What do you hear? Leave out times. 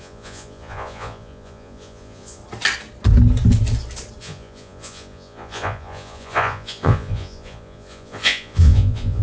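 Trading-card packs and boxes being handled on a table: scattered taps, clicks and rustles.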